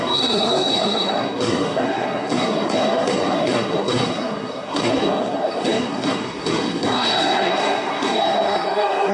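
A volleyball rally in an echoing sports hall: a string of sharp slaps and thuds as the ball is served, passed and spiked, over a steady din of crowd voices.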